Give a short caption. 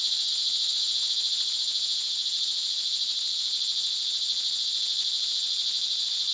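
Dense chorus of crickets trilling without a break: a steady, high-pitched shrill.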